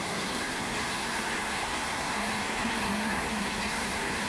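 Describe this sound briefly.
An ÖBB Railjet of two coupled sets, driving trailer leading and locomotive at the rear, running through the station without stopping.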